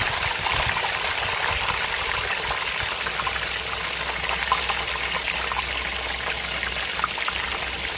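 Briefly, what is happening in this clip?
Beer-battered cod fillets deep-frying in hot oil in a cast-iron Dutch oven: a steady, dense sizzle of vigorously bubbling oil.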